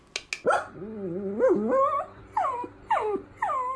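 Whining, whimpering vocal sounds: a wavering, rising whine, then several short cries that slide down in pitch.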